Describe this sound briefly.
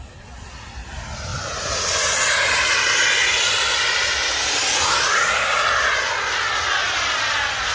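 Radio-controlled model aircraft flying past.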